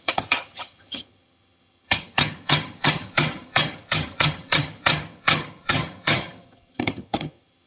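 A hand hammer striking a small metal plate laid on a wooden block: a few light taps, then a run of about thirteen sharp, ringing blows at roughly three a second, then a few lighter taps near the end.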